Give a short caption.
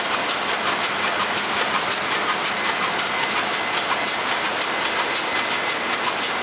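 Loud, steady din of a ship's engine room with its diesel engines running: a dense mechanical clatter with fast ticking, and a steady high whine over it.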